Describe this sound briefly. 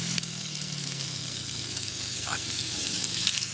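Marbled wagyu beef sizzling steadily on a ridged grill pan over a gas canister stove.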